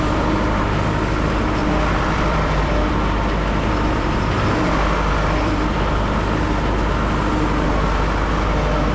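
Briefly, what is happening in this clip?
Tractor engine running steadily, a constant low drone with a few steady higher tones over it.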